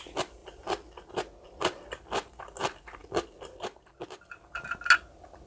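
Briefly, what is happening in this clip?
Close-miked eating sounds of a person chewing spicy stir-fried ramen noodles.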